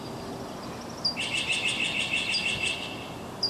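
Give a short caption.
Songbirds singing at dawn.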